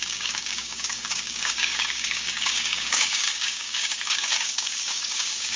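Redtail surf perch fillets frying in hot olive oil in a nonstick skillet: a steady sizzle with fine crackling.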